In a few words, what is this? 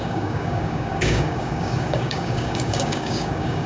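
can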